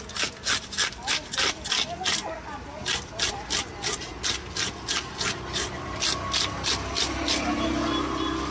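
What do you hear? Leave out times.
Fish scales being scraped off a large fish with a cleaver blade.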